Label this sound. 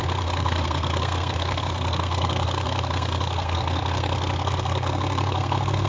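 race car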